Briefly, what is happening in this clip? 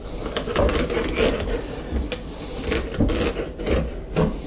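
Kitchen knife filleting a garfish on a wooden chopping board: quiet slicing and scraping along the fish, with scattered clicks and knocks of the blade and hands on the board.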